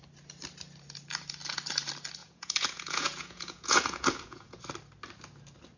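Foil wrapper of a 2020 Panini Mosaic football card pack being torn open and crinkled by hand. The rustling comes in irregular bursts, with the loudest rip about three and a half seconds in.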